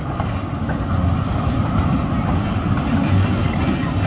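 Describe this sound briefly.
Road traffic close by: cars passing with a tram running along the street.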